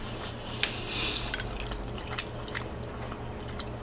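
Close-miked chewing of seafood: scattered soft wet mouth clicks, with a short hissing rustle about a second in.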